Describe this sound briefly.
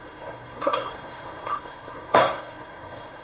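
Metal serving utensil clinking against the pressure cooker and plate while cooked rice is scooped out: four sharp clinks at irregular intervals, each with a short ring.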